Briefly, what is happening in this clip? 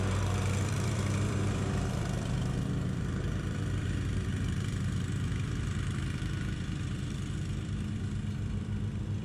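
Zero-turn riding lawn mower running steadily while mowing. It dips slightly in level as it moves off across the lawn.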